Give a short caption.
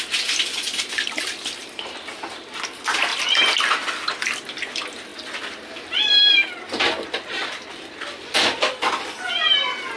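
Raw chicken pieces being lifted out of a plastic bowl of vinegar water into a plastic strainer, with water splashing and dripping.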